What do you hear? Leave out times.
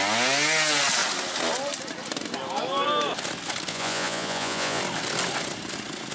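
Trial motorcycle engines revved in short bursts as the bikes climb and hop over obstacles, each rev swelling up and falling away, several times over.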